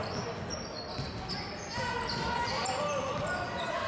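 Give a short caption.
Basketball being dribbled and bounced on a wooden gym floor during play, with repeated knocks echoing in a large hall. Players' and spectators' voices call out over it.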